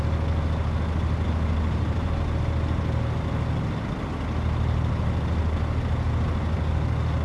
ferry over magellan strait, between trucks, wind SW 29km/h, ZOOM F1 / XYH-6 cap
The ferry between Punta Delegada and Bahia Azul is one of the connections to the Isla Grande de Tierra del Fuego over the Primera Angostura, the sound the Strait of Magellan. All goods traveling further south pass here, truck engines kept running all the time...
Provincia de Magallanes, Región de Magallanes y de la Antártica Chilena, Chile, 14 February